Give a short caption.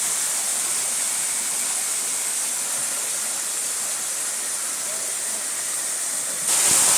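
Steady rush of a waterfall's falling water.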